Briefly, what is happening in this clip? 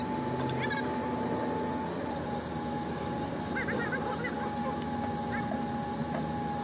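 Scattered sharp metal knocks and clanks from a hammer and hand tools during leaf-spring work on a Bolero pickup, over a steady hum.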